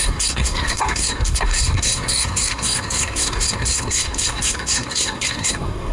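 Ratchet wrench clicking in a steady rhythm, about four clicks a second, as the nut on a brace-band bolt is run down; the clicking stops about five and a half seconds in.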